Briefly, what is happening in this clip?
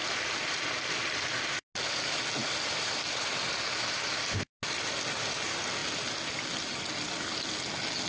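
Meat and vegetable stew simmering in a wide pan on a gas hob, a steady bubbling hiss.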